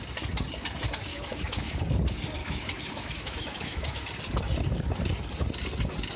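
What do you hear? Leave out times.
Old kerosene-fuelled stationary engines with open flywheels running steadily, a continuous mechanical chugging.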